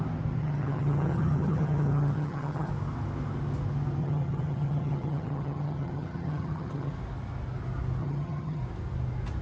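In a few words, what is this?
engine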